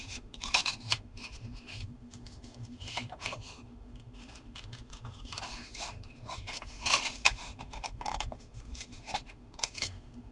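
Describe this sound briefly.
Small scissors snipping around a drawing in a piece of brown paper: many short, irregular snips. A faint steady hum runs underneath.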